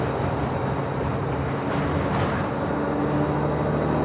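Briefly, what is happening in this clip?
Nova Bus LFS city bus heard from inside the passenger cabin: the engine and drivetrain hum over steady road rumble.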